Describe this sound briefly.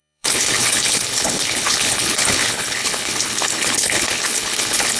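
Food frying in a hot pan.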